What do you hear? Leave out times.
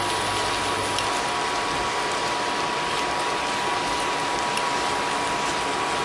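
Boiled potatoes frying in oil and butter in a nonstick pan: a steady, gentle sizzle with a few small ticks and pops.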